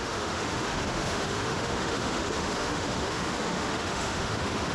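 Steady rushing noise of river rapids.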